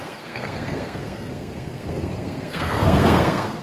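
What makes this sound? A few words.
sea waves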